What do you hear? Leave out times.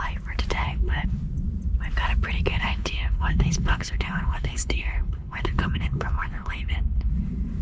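A woman whispering in short phrases, with pauses, over a low steady rumble.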